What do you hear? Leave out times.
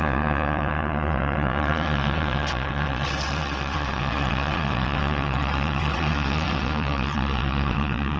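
Kangro rice-field tractor's diesel engine running steadily under load as it ploughs through a flooded rice paddy.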